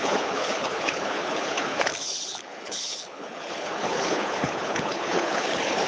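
Mountain stream running high, a steady rush of water over shallow riffles, dipping briefly about two and a half seconds in.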